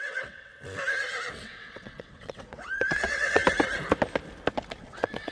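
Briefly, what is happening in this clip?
A horse whinnying several times over the quick beat of galloping hooves.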